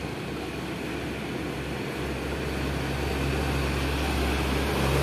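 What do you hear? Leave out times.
Diesel tanker truck approaching and passing close by at low speed.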